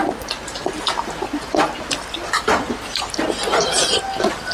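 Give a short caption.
Close-up wet eating sounds: chewing and lip smacks while fingers squish rice soaked in broth, heard as irregular sharp clicks and smacks.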